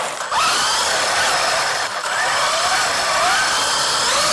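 WLToys 144001 RC buggy's electric motor and drivetrain whining loudly over road noise from the tyres, the pitch rising and falling with the throttle. It drops out briefly twice, near the start and about two seconds in, then winds back up.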